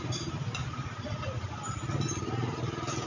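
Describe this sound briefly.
Curry puffs deep-frying in a wok of hot oil, a steady sizzle, with a couple of sharp clinks of a metal skimmer against the wok, over a low steady rumble.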